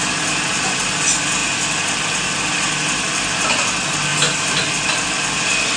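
Metal-spinning lathe running steadily with an even hum, with a few faint metal clicks as the steel spinning tool is moved on the tool rest.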